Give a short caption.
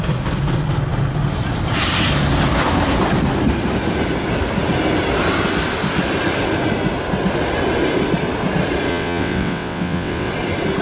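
Soviet L-class 2-10-0 steam locomotive approaching with its passenger train, its exhaust beats growing steadily louder.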